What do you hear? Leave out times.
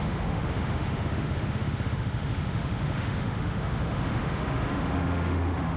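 Steady road traffic: motorbikes and cars passing close by, their engines humming and shifting in pitch over a continuous din.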